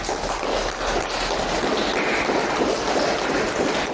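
A room full of people applauding: the clapping breaks out suddenly and keeps up at a steady level.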